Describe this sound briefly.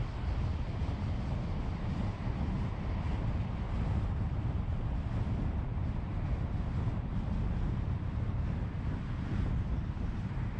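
Road and wind noise of a moving car: a steady low rumble with wind on the microphone.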